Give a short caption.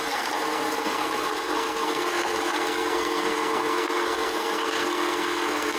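Tractor-driven hydraulic log splitter running steadily. Its drone shifts in pitch several times as the ram pushes a log through a multi-blade splitting grid, with a few sharp cracks of splitting wood.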